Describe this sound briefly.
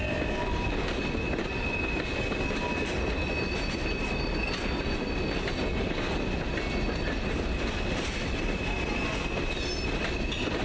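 CSX freight train of gondola cars rolling past on curving track: a steady rumble of steel wheels on rail.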